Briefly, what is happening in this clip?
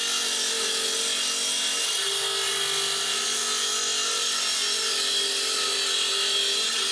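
Table saw running steadily.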